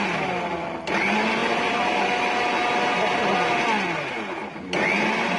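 Electric mixer grinder running, blending a thin batter in its steel jar. Twice the motor is let off and winds down with falling pitch, then switched back on with a sudden jump in sound: about half a second in, and again about four and a half seconds in.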